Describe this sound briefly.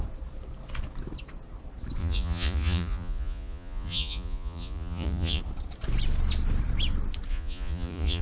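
Outdoor field ambience: small birds calling with many short, high chirps throughout, over a low wind rumble on the microphone.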